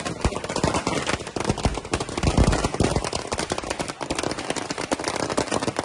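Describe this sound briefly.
A long string of firecrackers going off in rapid, continuous crackling bangs.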